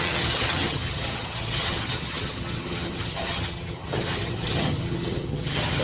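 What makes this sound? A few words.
plastic wrap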